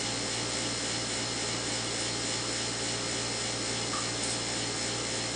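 Steady low hum and hiss of a small kitchen's background, with a few faint clicks spread through it and one slightly stronger click near the end.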